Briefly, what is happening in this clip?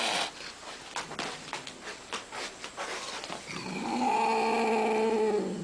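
Domestic cat yowling.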